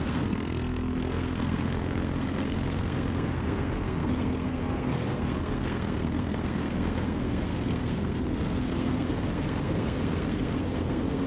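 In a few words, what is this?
kart engine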